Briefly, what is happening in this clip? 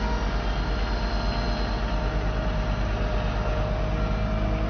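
A diesel engine running steadily, its speed stepping up and down a few times as it works.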